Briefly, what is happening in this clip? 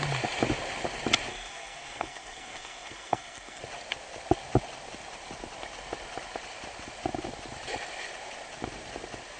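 Kayak paddling on a creek: irregular knocks and clicks of the paddle against the boat, with splashing and rushing water.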